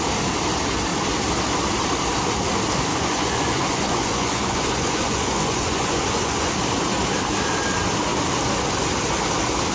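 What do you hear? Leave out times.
A small waterfall rushing steadily, an even hiss of falling water.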